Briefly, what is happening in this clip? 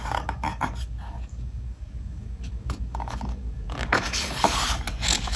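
Pages of a hardcover picture book being opened and turned by hand.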